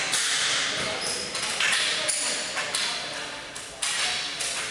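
Ball hockey play in a large echoing arena: repeated sharp clacks and knocks of sticks and the ball hitting the concrete floor and boards, about one every half second to a second, with players' voices.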